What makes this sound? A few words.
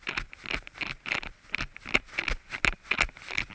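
footsteps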